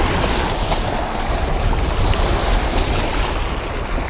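Wind buffeting an action camera's microphone, a steady low rumble, over small waves lapping on a gravel lakeshore.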